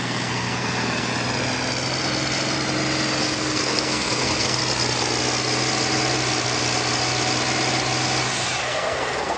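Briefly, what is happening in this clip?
Farm pulling tractor's diesel engine running at full throttle as it pulls the weight sled down the track, growing steadily louder as it comes nearer.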